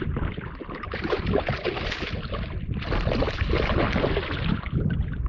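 Water splashing and sloshing as a hooked northern pike thrashes at the surface beside the boat while being reeled in on a baitcasting reel.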